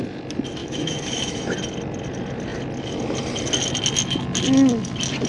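Scattered light clicks and rattles from handling on a metal boat deck while a flathead catfish is unhooked, over a faint steady high whine. A short grunt comes near the end.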